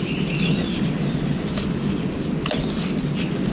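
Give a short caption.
A hand digging and groping in a muddy crab hole among mangrove roots to reach a mud crab.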